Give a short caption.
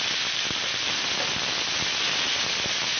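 Chopped vegetables hitting hot oil in a frying pan: a sudden, loud, steady sizzle with light crackling that goes on as they are stirred with a spatula.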